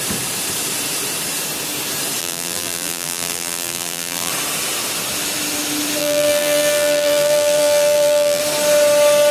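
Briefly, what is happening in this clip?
BCM2030S four-spindle CNC router running its spindles and routing a wood sheet: a steady high hiss with cutting noise throughout.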